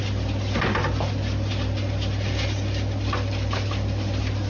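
Kitchen tidying clatter: a few short knocks and clicks of things being handled and set down on a counter, the loudest about a second in, over a steady low hum.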